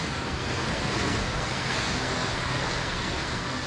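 Steady wind buffeting the microphone, with sea water lapping around a kayak.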